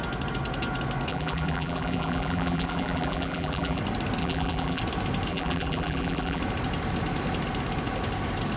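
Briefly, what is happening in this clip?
Freight train rolling past, its wheels making a rapid, continuous clicking and clattering over the rails.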